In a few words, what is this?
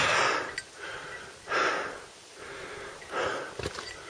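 breathing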